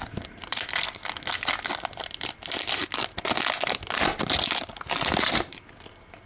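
A trading card pack's foil wrapper being torn open and crinkled: a run of ripping and crackling for about five seconds, starting about half a second in.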